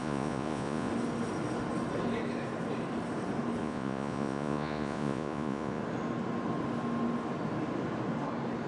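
N700A Shinkansen train standing at the platform, its onboard equipment running with a steady hum.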